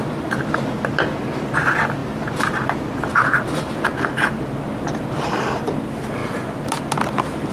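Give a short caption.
Plastic wargaming miniatures and barricade pieces being picked up and set down on a cutting mat: scattered light clicks and taps with a few short scrapes.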